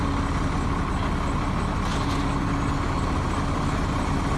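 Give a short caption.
Case 470B excavator's diesel engine running steadily as the machine works.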